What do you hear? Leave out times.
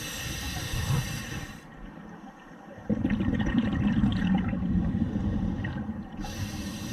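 Scuba diver breathing through a regulator underwater.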